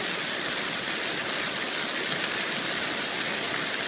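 Onion-tomato sauce with eggs sizzling steadily in a large frying pan on the stove.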